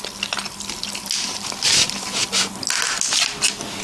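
Close-up eating noises at a sushi table: a string of sharp, crisp clicks and crunches, sparse at first and bunched together about three seconds in.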